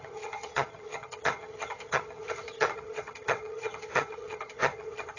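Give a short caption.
Hand crank turning a 10 hp single-cylinder diesel engine slowly.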